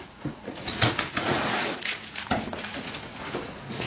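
Cardboard box being torn and pulled open by hand: irregular crackling and scraping of cardboard flaps, with one longer rasp about a second in.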